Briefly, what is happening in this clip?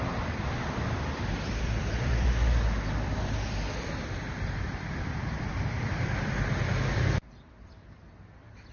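Road traffic noise.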